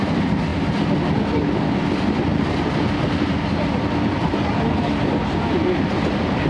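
Running noise of a 12-series passenger coach on the rails, heard inside the car, over the steady drone of the Suhafu 12 coach's own diesel generator engine.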